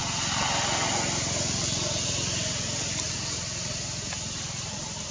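Low, steady engine rumble of a motor vehicle, swelling about half a second in and slowly fading.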